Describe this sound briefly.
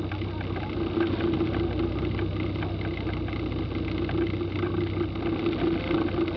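Kit car's engine running steadily at low revs as the car creeps along at walking pace, a constant hum with no revving.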